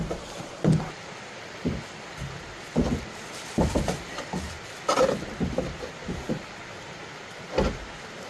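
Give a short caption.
Irregular light knocks and taps.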